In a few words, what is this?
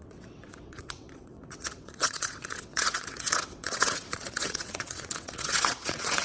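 card pack wrapper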